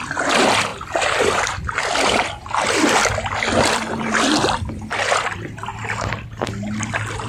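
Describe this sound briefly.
Shallow sea water sloshing and lapping over sand.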